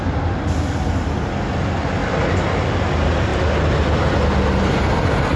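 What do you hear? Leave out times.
Heavy-haul tractor unit and low-loader trailer carrying a railway car on the road: diesel engine rumble and tyre noise, growing steadily louder as it approaches.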